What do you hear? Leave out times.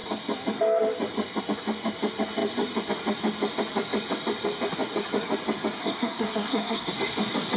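Narrow-gauge steam tank locomotive hauling a train.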